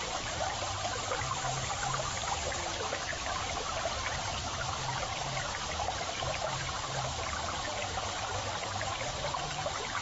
Zhonggua River, 成功里 Puli Township - Sound of water
Small streams, In the middle of a small stream, Flow sound
Zoom H2n MS+ XY+Spatial audio
Nantou County, Taiwan, 14 July 2016